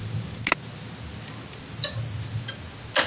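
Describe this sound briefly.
Computer keyboard keystrokes and mouse clicks.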